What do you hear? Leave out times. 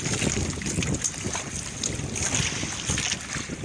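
Boat engine running steadily, with wind buffeting the microphone.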